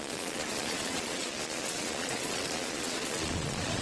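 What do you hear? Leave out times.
Heavy tropical rain pouring steadily onto leaves and the ground.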